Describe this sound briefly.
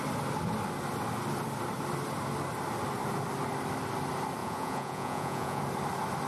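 John Deere 8R tractors' diesel engines running steadily under load as they pull KMC six-row peanut pickers, mixed with the pickers' threshing machinery.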